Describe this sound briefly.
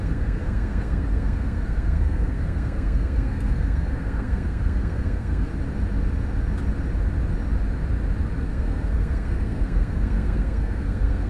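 Steady low rumble of a jet airliner's engines and airflow heard inside the passenger cabin of an Airbus A320.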